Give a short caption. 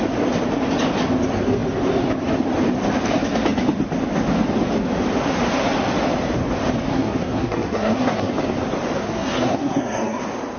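Empty autorack cars of a BNSF freight train rolling past at speed, a loud steady rumble with steel wheels clicking over the rail joints.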